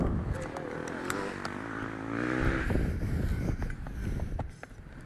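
Dirt bike engine catching suddenly and loud, then revving, its pitch climbing for about two seconds before dropping back, and fading near the end.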